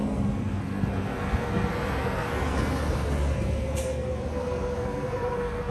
Sound effects > Vehicles
Sun Dec 21 2025 (18)
highway, road, truck